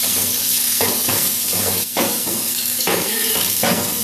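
Minced beef (qeema) sizzling in a frying pan while a wooden spatula stirs it, scraping across the pan in strokes about once a second over a steady hiss.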